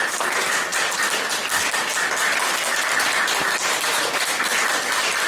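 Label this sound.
applause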